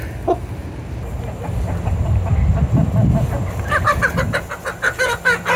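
Hens clucking: a few short clucks near the start, then from about four seconds in a quick run of loud, agitated squawks, typical of a hen protesting at being caught.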